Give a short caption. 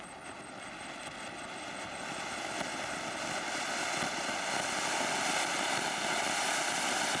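Anar (flowerpot fountain firework) spraying sparks.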